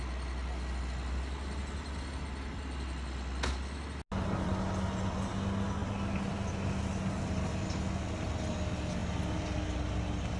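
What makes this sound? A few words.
heavy equipment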